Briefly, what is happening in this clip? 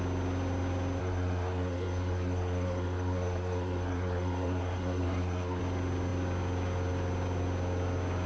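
Single-engine light airplane's piston engine and propeller at full power in a steep takeoff climb: a steady drone with a strong low hum.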